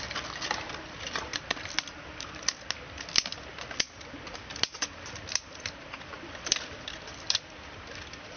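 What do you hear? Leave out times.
Dry twigs snapping as they are broken by hand and piled onto glowing charcoal to build a small fire.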